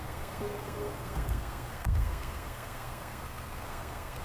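A single sharp click of a computer key or mouse button about two seconds in, with a fainter click before it, over a low steady hum.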